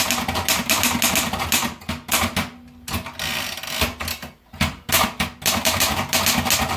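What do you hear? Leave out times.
Torpedo model 20 portable typewriter. A few scattered clicks as a sheet of paper is wound in.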